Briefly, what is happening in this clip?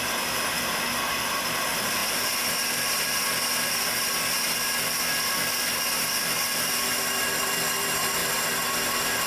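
BendPak brake lathe turning a clutch flywheel while its carbide bit cuts a facing pass across the surface: a steady machining whirr from the running lathe and the cut.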